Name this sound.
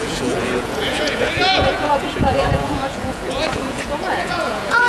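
shouting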